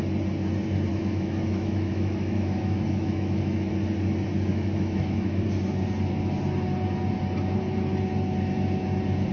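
Komatsu PC1250 hydraulic excavator's diesel engine running steadily under digging load, heard from inside the operator's cab, with a faint steady whine above the engine.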